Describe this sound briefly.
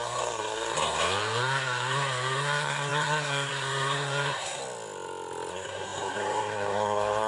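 Two-stroke chainsaw running and cutting into the trunk of a bayur tree, its engine pitch dropping and climbing back several times as the throttle is eased and the chain bites into the wood.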